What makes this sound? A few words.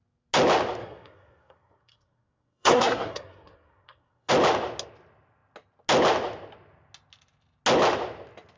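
pistol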